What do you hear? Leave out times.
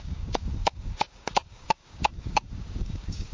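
Pestle pounding red chillies and garlic in a wooden mortar.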